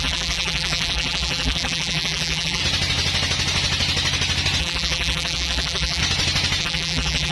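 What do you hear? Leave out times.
Vertical band sawmill running steadily as its blade resaws a thick slab of very hard wood. A low machine drone with a fast, even pulse runs under a constant hiss of the cut.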